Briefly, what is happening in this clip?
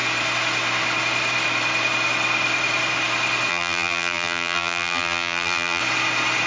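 Metal lathe running steadily with a low hum while a carbide insert takes a turning cut along a spinning Delrin shaft.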